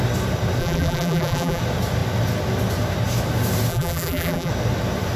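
Steady low rumble of a covered pot simmering on a gas stove, with a few faint ticks and a brief hiss about three and a half seconds in.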